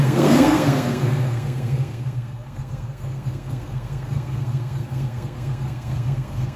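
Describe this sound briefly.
Fox-body Mustang engine idling while its ignition timing is being retarded for nitrous, with the engine unhappy at that much retard.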